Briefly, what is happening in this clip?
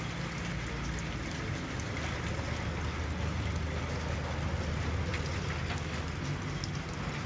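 Hail falling: a steady hiss of small hailstones striking the grass, paving and roofs, with many scattered sharp ticks. A low steady rumble runs beneath it.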